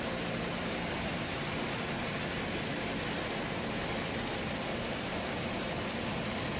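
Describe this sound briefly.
Panko bread-crumb production line running: a twin-screw food extruder and its electric motors make a steady mechanical din with a low hum.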